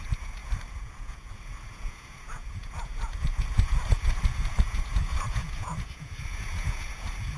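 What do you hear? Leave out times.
Wind rumbling unevenly on the microphone of an action camera worn on a pug's back, over waves washing on the shore.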